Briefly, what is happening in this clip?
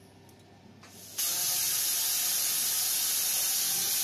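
CNC plasma torch cutting a stainless steel pipe: after a few light clicks.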